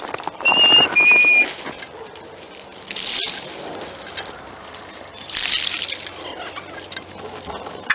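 A flock of wild turkeys feeding on snowy ground: brief noisy bursts every couple of seconds, and about half a second in two short clear whistled notes, the second slightly lower than the first.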